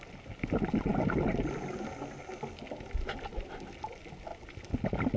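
Underwater bubbling from a scuba diver's exhaled breath, heard through the camera housing, in two bursts: about half a second in and again near the end.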